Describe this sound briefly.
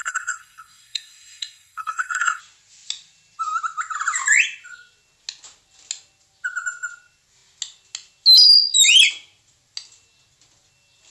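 White-rumped shama singing.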